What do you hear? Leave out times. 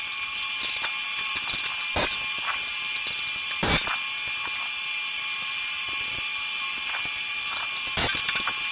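A handful of short, sharp knocks against a quiet room, spaced irregularly.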